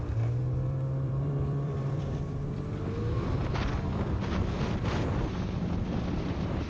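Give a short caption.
Snowmobile engine running steadily under way, its pitch shifting slightly up and down as the sled cruises.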